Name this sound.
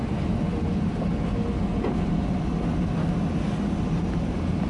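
room noise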